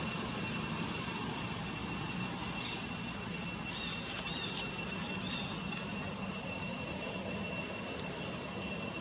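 Steady high-pitched insect drone, two unbroken tones over a low rumbling background, with a few faint short chirps around the middle.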